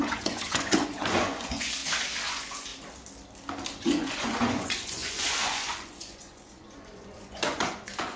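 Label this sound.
water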